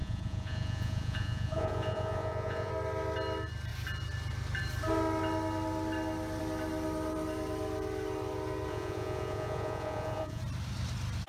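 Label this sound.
locomotive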